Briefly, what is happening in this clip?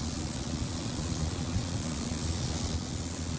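Gravity-feed paint spray gun hissing steadily with compressed air as it sprays paint onto a car body, over a steady low hum.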